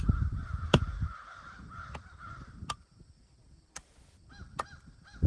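Machete blade chopping and trimming a green wooden branch on a stump: a series of sharp knocks, about one a second. Near the end a bird gives short calls several times a second.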